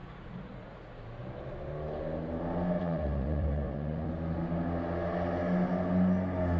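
Car engine running at low speed, growing louder about one and a half seconds in, its pitch rising and falling slightly.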